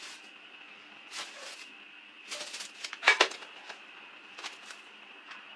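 Irregular sharp clicks and knocks, with a quick run of them a little past halfway being the loudest, over a faint steady high-pitched hum.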